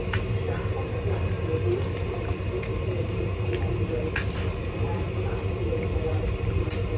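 A few small sharp clicks a few seconds apart, from wire terminals being pulled off and pushed onto the contacts of a coffee grinder's on/off switch, over a faint steady hum.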